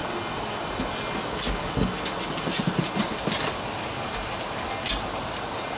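Miniature labradoodle puppies scampering and tumbling on patio paving slabs: scattered light clicks and scuffs of paws over a steady hiss, with a cluster of soft thumps about one and a half to three and a half seconds in.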